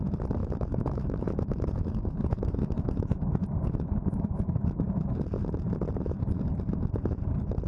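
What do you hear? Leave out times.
Wind buffeting the microphone of a bike-mounted action camera at speed, mixed with mountain-bike tyres rumbling over a dirt track and the bike rattling over bumps in quick, irregular knocks.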